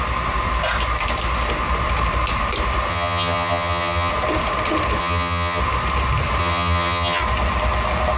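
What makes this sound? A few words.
wrench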